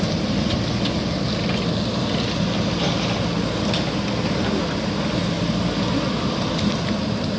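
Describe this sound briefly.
JCB 3DX backhoe loader's diesel engine running steadily while its backhoe bucket digs through loose earth and stones. A few short knocks of the bucket against rock come through.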